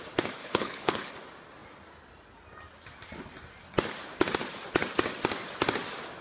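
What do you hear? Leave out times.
Fireworks bursting overhead: volleys of sharp bangs in three quick clusters, with short lulls between them.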